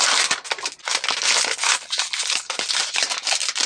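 Foil blind-box bag and the thin plastic bag inside it being torn open and crinkled by hand, an irregular rustling crackle throughout, as a small vinyl figure is unwrapped.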